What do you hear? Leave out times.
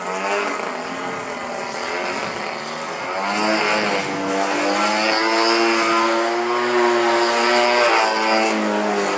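A Katana 63-inch fun-fly RC airplane's 26cc two-stroke gas engine in aerobatic flight.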